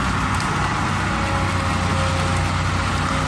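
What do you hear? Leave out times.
Hydraulic excavator's diesel engine running steadily under work.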